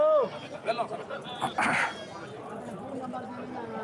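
Men's voices and chatter, with a short call that rises and falls at the very start and a brief hiss about two seconds in.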